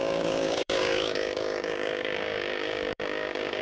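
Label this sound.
engine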